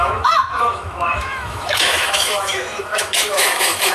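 Children's voices from a home-video clip playing back, with a few sharp knocks.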